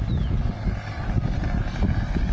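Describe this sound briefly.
Radio-controlled model airplane's engine.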